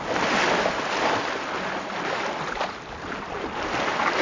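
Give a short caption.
Sea water rushing and splashing along the hull of a sailboat under way, with wind noise on the microphone.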